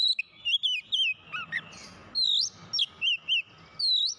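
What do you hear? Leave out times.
Oriental magpie-robin singing: loud phrases of sharp, bending whistles and quick repeated chirps, broken by short pauses.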